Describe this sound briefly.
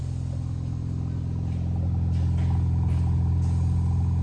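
2013 Hyundai Veloster's 1.6-litre Turbo GDi four-cylinder engine idling steadily.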